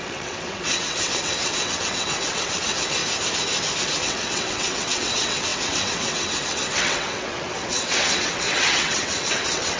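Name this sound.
wire brush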